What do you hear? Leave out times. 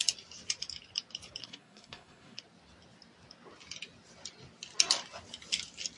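Steel Hiatt 104 Darby handcuffs being picked up and handled.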